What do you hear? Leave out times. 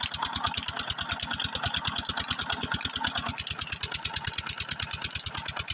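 Old single-cylinder 'Peter' diesel engine running steadily under load, driving a tubewell pump by a flat belt, with an even, rapid chugging beat of firing strokes.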